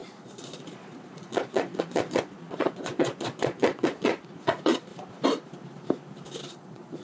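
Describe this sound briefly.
Chef's knife dicing red bell pepper on a white plastic cutting board.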